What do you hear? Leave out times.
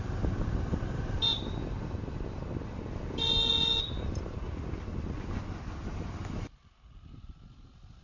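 Motorcycle riding along: steady wind and engine-and-road noise.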